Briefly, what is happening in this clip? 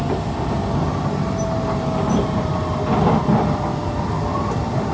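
Kawasaki C151 metro train running at speed, heard from inside the passenger car: steady rumble of wheels on rail with the whine of the traction motors.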